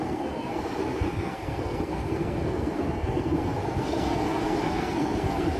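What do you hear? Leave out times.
Small waves of the shallow Azov Sea washing and breaking in the shallows: a steady rushing surf noise with an uneven low rumble beneath it.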